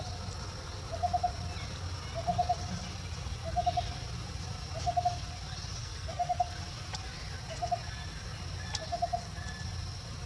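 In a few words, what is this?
bird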